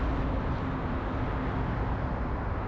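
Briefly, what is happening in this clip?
Steady road traffic noise from a busy highway, a continuous rumble of engines and tyres.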